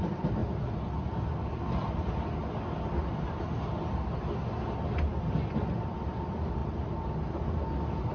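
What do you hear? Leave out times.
Singapore MRT train running at speed, heard from inside the carriage: a steady low rumble of wheels on rail with a constant thin whine above it.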